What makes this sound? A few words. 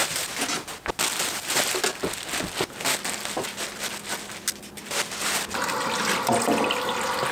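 plastic wrap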